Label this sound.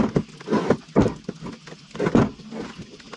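knocking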